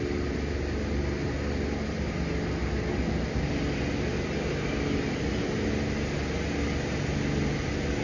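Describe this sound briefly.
Istobal M12+ rollover car wash in its 80-bar side high-pressure stage: a steady hiss of water jets spraying over a continuous machine hum.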